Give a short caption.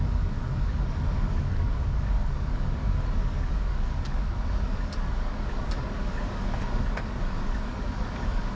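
A car driving, with a steady low road and engine rumble.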